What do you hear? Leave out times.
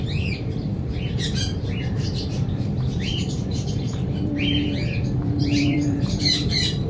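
Many small birds chirping in quick, short, high calls that overlap without a break.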